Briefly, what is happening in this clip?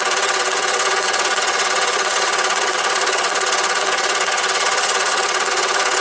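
Cine film projector running steadily, its motor and film transport giving an even mechanical whirr with steady tones over a constant hiss.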